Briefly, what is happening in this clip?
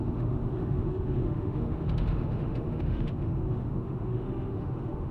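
A car driving along a snow-covered highway, heard from inside the cabin: a steady low rumble of engine and tyre noise.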